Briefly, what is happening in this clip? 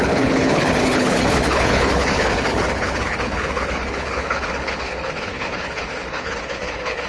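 Steam-hauled passenger train passing through a station.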